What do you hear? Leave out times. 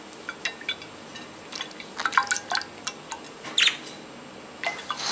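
Budgies chirping in short, sharp calls, with water dripping and splashing as they bathe.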